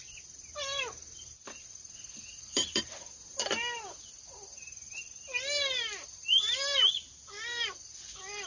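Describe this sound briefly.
A cat meowing over and over, short calls that rise and fall in pitch, coming in bunches. Under them runs a steady high chirring of insects, with a couple of sharp clicks.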